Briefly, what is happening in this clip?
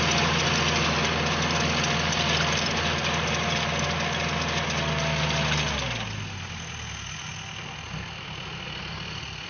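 Kubota diesel tractors running steadily as they pull rotary tillers, a low, even engine note.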